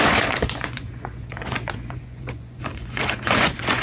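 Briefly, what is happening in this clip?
Scissors cutting open a plastic poly mailer bag, the plastic crinkling and rustling as it is handled, with sharp snips throughout.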